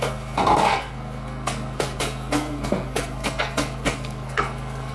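Wooden spatula stirring soup in a large pot, knocking and scraping against the pot in irregular clicks, a few a second, with one louder clatter just under a second in. A steady low hum runs underneath.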